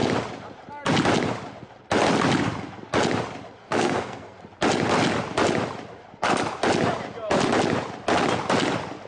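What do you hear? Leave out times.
Gunfire from several shooters firing side by side.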